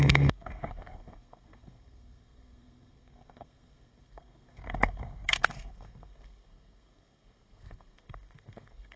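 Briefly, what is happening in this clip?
Boat motor running with the boat under way and water splashing along the hull, heard in several short cut-together clips.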